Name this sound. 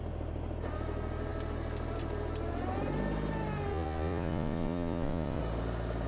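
truck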